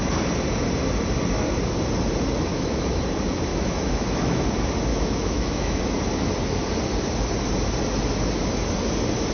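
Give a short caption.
Rubber profile extrusion and microwave vulcanization line running: a steady machine drone with a low hum.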